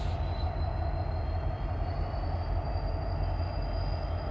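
Norfolk Southern freight train pulling away, its diesel locomotives passing with a steady deep rumble. A thin high whine rises slowly in pitch throughout.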